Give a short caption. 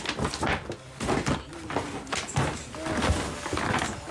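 Paper gift bag being handled and opened: irregular rustling and crinkling with sharp knocks and thumps.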